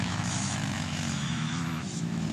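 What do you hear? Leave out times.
Racing quad (ATV) engines revving up and down as the quads ride round a dirt track.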